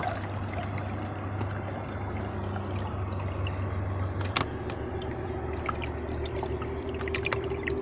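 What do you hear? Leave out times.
Fisher 55 electric trolling motor running, a steady low hum whose pitch steps up a few times as the speed is raised.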